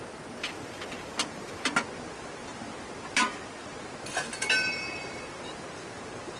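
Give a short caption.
Metal parts of an Urbanside Fire Hexagon wood stove being handled: scattered sharp metal clicks and clinks.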